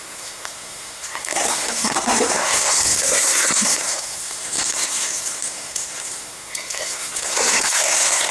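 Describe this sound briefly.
A hooked trout splashing in shallow water as it is reeled in to the bank, in two spells of splashing with quieter water between.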